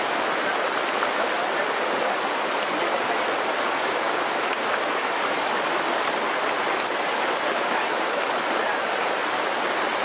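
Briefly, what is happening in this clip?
Steady rush of running stream water, an even noise that does not change.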